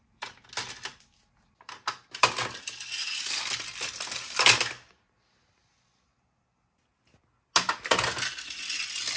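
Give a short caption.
A die-cast Hot Wheels car rattles along the plastic track of a Hot Wheels City Pizza Slam Cobra Attack set and clatters against its plastic pieces, with sharp plastic clicks and knocks from handling the launcher. The clatter comes in several runs.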